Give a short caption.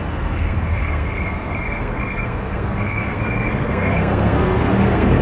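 Small songbirds chirping repeatedly in quick short notes, over a steady low rumble.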